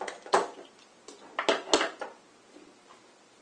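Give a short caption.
Steel pliers clinking and clacking against a steel rain-tight EMT connector and box in several clusters of short metallic clicks.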